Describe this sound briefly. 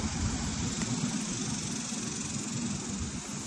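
Outdoor background noise.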